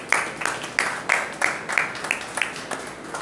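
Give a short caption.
Hand clapping.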